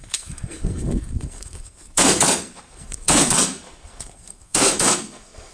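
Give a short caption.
Pistol shots fired in quick pairs.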